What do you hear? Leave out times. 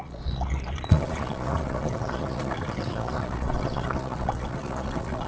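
Tap water running into a pot in a stainless-steel sink.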